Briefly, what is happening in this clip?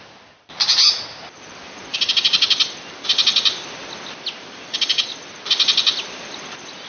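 Burmese shrike calling: first a run of varied chattering notes.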